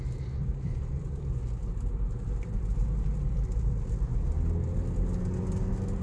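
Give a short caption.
Mazda 6 four-cylinder engine and road noise heard from inside the cabin: a steady low rumble.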